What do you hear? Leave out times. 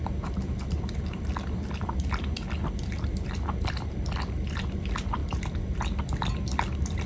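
A long-coat Chihuahua lapping water from a ceramic bowl.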